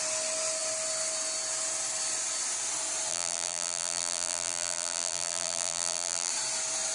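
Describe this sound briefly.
Buildskill Basics BPS2190 electric paint sprayer running steadily while spraying water at a wall: a loud airy hiss with a constant high whine from its motor.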